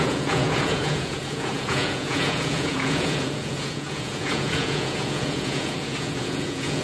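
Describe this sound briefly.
Plastic scrap grinder running with a steady motor hum, its blades crunching through the plastic scrap being fed into the hopper.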